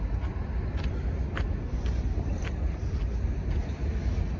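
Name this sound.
ambient rumble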